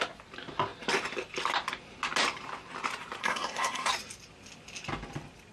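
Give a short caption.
Plastic lure packaging being handled and opened by hand.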